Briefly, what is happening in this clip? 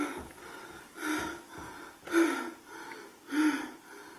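A person panting heavily.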